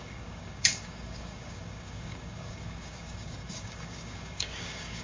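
A cloth patch wiping and rubbing solvent off a Ruger SR9c pistol frame, making faint scratchy scuffing. A sharp click comes about half a second in.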